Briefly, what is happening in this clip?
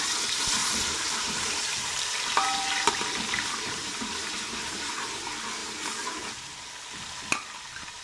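Cumin, garam masala and ginger-garlic sizzling as they fry in hot ghee in a metal pot, with a spoon stirring and knocking against the pot now and then.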